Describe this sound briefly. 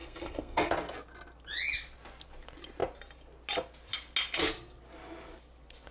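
Kitchenware clinking and knocking.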